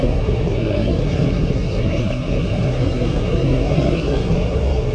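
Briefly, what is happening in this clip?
Yamaha R3 parallel-twin motorcycle engine running under way, its pitch rising and falling as the throttle opens and closes, with wind rumble on the microphone.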